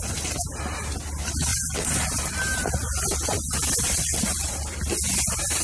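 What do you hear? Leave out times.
Komodo dragons feeding on a deer carcass: faint, scattered rustling, snapping and tearing of flesh and leaf litter over a steady high hiss, with one sharper snap late on. A few brief faint chirps sound in between.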